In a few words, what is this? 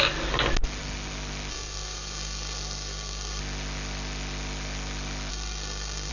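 electrical hum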